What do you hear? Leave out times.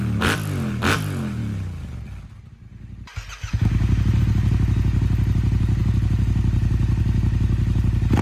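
2021 Yamaha MT-07's 689 cc parallel-twin engine, breathing through an Akrapovič full exhaust system, revved in repeated throttle blips that rise and fall.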